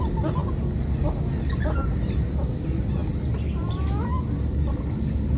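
Outdoor animal sounds: scattered short, pitched clucks and chirps, with a pair of longer sliding calls about four seconds in, over a steady low rumble and a thin high steady whine.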